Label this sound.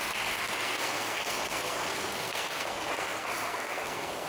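applause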